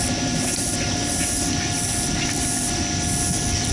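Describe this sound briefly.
Outdoor wetland ambience.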